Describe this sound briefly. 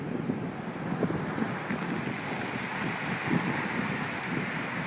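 Sea waves breaking and washing up against a concrete sea wall.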